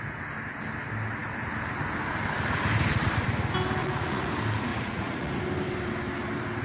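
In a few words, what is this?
traffic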